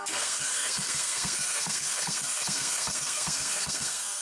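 Peugeot 1.6 THP turbocharged 16-valve four-cylinder engine being cranked over with a compression gauge in its third cylinder. It gives a steady whirring noise with a regular beat, about two and a half a second, that starts just after the beginning and stops near the end. This is a compression test, and this cylinder reads 12 kg/cm².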